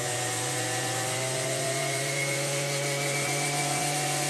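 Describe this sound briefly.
Maruyama MB3030 backpack brush cutter's 30cc engine held at full throttle. It runs steadily at high revs.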